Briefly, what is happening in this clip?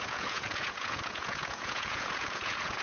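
Wind rushing over the microphone of a KTM motorcycle riding at a steady cruising speed, with the engine running underneath.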